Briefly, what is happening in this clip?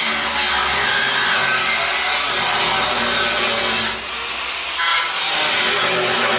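Angle grinder cutting sheet steel.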